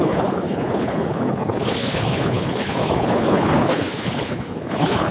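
Wind buffeting the microphone over choppy sea water, with waves washing against the boat. The rush drops briefly about four and a half seconds in.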